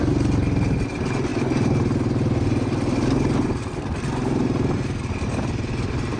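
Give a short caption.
Quad bike's engine running while under way.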